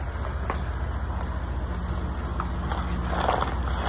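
Pickup truck engine running at a low, steady rumble as it backs a kayak trailer into the water, with a few light clicks and a short scuffle of noise about three and a half seconds in.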